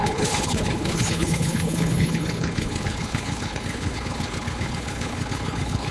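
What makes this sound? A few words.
engine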